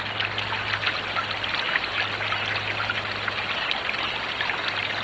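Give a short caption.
Small garden pond waterfall splashing steadily as water spills over a ledge into the pond below, with a low hum coming and going.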